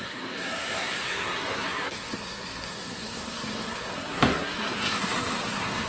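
Road traffic and a running vehicle engine: a steady rushing noise with a low hum, and one sharp knock about four seconds in.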